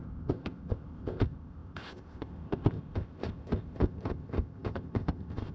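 A meat cleaver chopping fish on a plastic cutting board, quick even chops about four a second with a short break about one and a half seconds in, cutting the fish up for berley.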